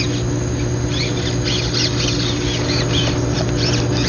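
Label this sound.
RC car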